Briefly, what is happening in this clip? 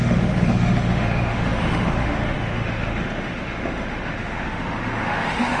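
Road traffic passing close by.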